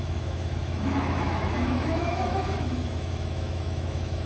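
Komo Fusion 512 five-axis CNC router moving its spindle head, its axis drives giving a faint rising and falling whine over a steady low machine hum.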